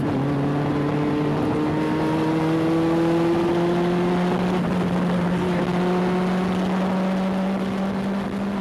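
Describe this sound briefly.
1985 Toyota Corolla GT-S AE86's 16-valve 4A-GE four-cylinder heard from inside the cabin, held at high revs under load.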